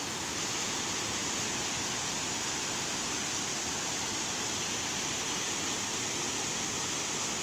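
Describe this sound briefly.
Water pouring over a dam spillway and churning in the pool below: a steady rush of falling water that does not let up.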